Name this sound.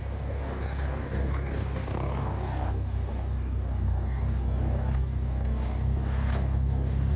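SUV engine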